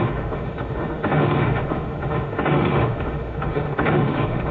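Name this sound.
machine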